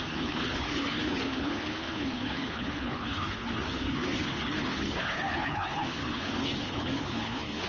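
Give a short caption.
Several enduro dirt-bike engines revving up and down unevenly as the bikes crawl up a rocky climb, their pitch wavering with each blip of the throttle.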